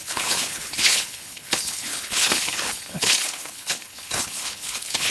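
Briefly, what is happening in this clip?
Machete blade chopping and scraping into dry, gritty soil: a run of sharp, irregular strokes, each with a scratchy rasp of loosened dirt.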